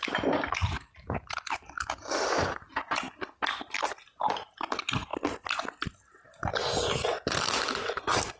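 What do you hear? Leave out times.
Chewing and crunching: a run of short, crisp crunches in clusters, with brief pauses between them.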